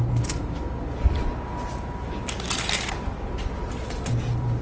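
Hands shaping cookie dough coated in shredded coconut: faint soft rustles and light taps, a little louder for a moment just past the middle.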